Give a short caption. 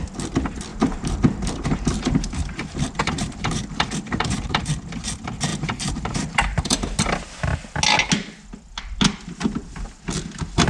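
Hand ratchet with an 8 mm socket clicking in quick runs as it backs out small bolts.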